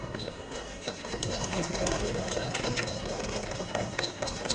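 Rapid, irregular clicking and rubbing from hand work at a classroom board as a written problem is cleared away.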